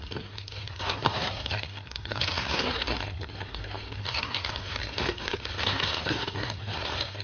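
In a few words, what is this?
mailing envelope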